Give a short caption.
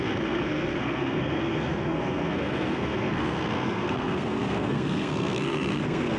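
A pack of motocross bikes racing, many engines revving up and down over one another.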